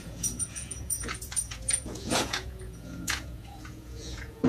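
Scattered faint clicks and taps from hands working with a hot glue gun and a plush figure, then one short loud sound near the end.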